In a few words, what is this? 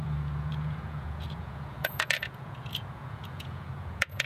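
nuts and washers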